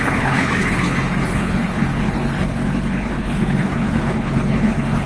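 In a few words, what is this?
tractor engine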